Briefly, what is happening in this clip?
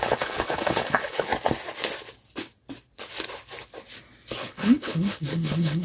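Rustling and crinkling of a rolled diamond painting canvas and its plastic film being handled and unrolled.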